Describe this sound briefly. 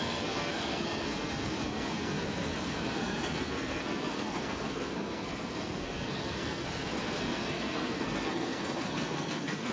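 Freight train's boxcars and flatcars rolling past close by: a steady rumble of steel wheels on the rails with a rhythmic clickety-clack.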